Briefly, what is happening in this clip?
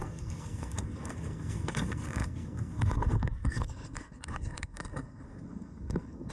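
Close handling noises: a run of sharp clicks and knocks.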